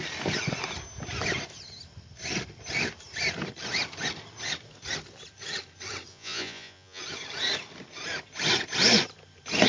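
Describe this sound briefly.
Traxxas TRX-4 Bronco RC crawler's electric motor and gear drivetrain whining in short stop-start bursts as it crawls over soil and clods, the pitch rising and falling with the throttle.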